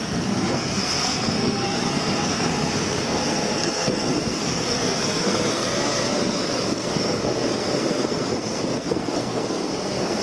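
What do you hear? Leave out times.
Rigid inflatable boat running at speed on open sea: steady outboard motor noise, with water rushing along the hull and wind buffeting the microphone.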